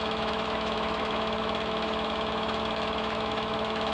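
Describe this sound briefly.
Film projector running: a steady hum of several fixed tones over a fast, even mechanical clatter.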